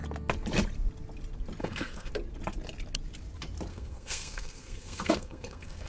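A plastic garden-hose spray nozzle and hose fittings being handled: a run of small clicks and knocks, with a brief hiss about four seconds in. The newly fitted shut-off valve is closed, so no water comes out of the nozzle.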